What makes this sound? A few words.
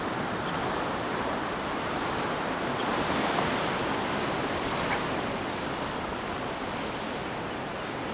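ocean surf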